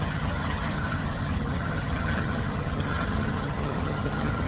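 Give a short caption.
Canadian Pacific diesel-electric locomotive running under load as it hauls a coal train, a deep steady engine drone.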